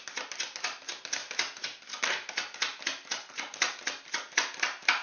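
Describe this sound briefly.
A deck of tarot cards being shuffled by hand.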